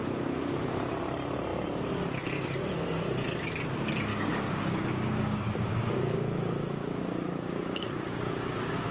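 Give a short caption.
Steady, loud road-traffic noise.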